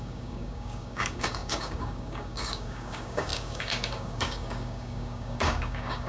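A cat pawing and scratching at the bottom of a closed door and the carpet: a run of faint scratches and clicks, then one sharp louder knock against the door near the end.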